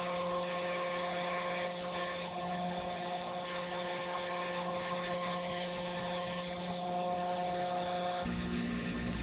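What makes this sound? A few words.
tile saw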